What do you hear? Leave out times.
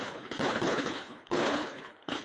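Fireworks display.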